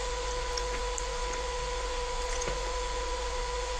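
A steady electrical whine in two even tones, one pitched an octave above the other, over a low mains-type hum, unchanging throughout.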